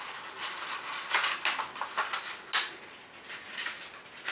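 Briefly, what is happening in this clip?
A sheet of paper being handled and folded on a hard tabletop: irregular rustling and crinkling, with sharp crackles here and there as folds are pressed down.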